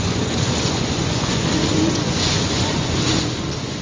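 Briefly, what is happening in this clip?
Ferry's engines running with a low, steady rumble, with wind on the microphone and water washing against the hull.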